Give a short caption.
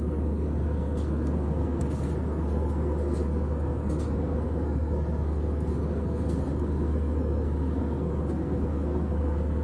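Steady cabin drone of an Airbus A320neo airliner in flight, engine and airflow noise heard inside the cabin at a window seat. It is a deep, unchanging rumble.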